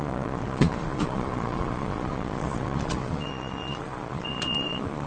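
Fire engine's diesel running, heard from inside the cab, with a few light clicks. About halfway through, a reversing alarm starts beeping, a steady high beep about once a second.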